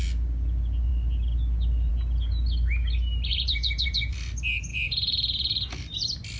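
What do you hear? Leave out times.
Springtime songbirds singing.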